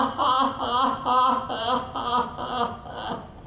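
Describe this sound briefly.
Kyōgen actor's stylized stage laugh.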